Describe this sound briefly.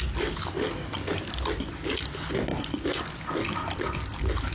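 Close-up eating sounds: chewing and mouth smacks, with wet squishing and clicks from hands mixing rice with daal on metal plates, in irregular short snaps.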